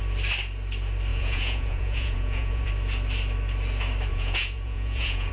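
Loud steady electrical hum on the recording, with scattered short rustles and scrapes over it. The hum dips briefly about half a second in and again near the end.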